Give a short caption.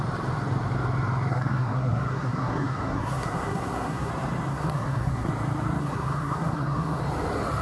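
Steady road traffic noise of motor vehicles, heard from a bike riding through city streets.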